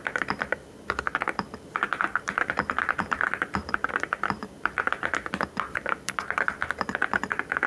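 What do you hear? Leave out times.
Fast, steady typing on a Zoom75 mechanical keyboard with WS Morandi linear switches and white alumina-ceramic Cerakey keycaps. The keystrokes come in dense runs broken by a few short pauses, with the low, thocky keystroke sound of the ceramic caps.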